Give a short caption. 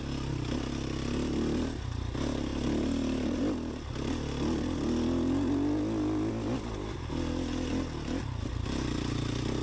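Sherco 300 SEF's single-cylinder four-stroke engine under constant throttle changes on trail, revs rising and falling, with several short dips where the throttle is closed. Light rattling comes from the bike over rough ground.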